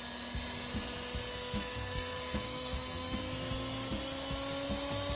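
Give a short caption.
Salvaged washing-machine universal (brushed) motor running steadily.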